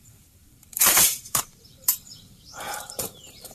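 An AR-style rifle being handled and readied to fire: one loud mechanical clack about a second in, then two lighter clicks, with faint handling rustle near the end.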